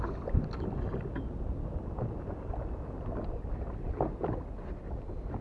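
Wind buffeting the microphone on a boat at open sea: a steady low rumble with a haze of sea noise and a few faint short knocks.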